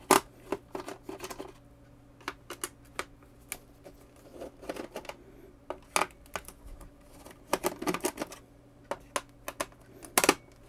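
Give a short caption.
Screwdriver undoing the screws in the underside of a Commodore C2N (1530) cassette deck's plastic case: irregular clicks, ticks and short scrapes of the driver in the screw heads and of hands shifting the case.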